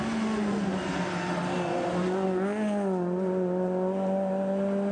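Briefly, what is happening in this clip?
Renault Clio rally car's engine running hard at high revs, the pitch climbing and dropping again and again with gear changes and braking, with tyre noise beneath.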